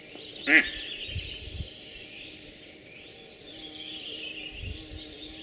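Hen decoy duck held in the hand giving one short call about a second in, against faint distant songbirds. A few soft low thuds come around the middle and near the end.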